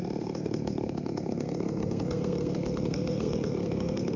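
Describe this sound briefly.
Stihl 076 AV EQ Super chainsaw's two-stroke engine running steadily, exhausting through a homemade pipe muffler of brazed steel tubing.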